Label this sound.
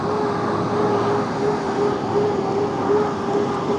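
hydroplane engine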